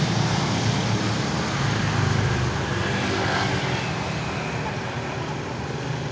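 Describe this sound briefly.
Motor vehicle engine noise: a steady low rumble that swells and eases several times.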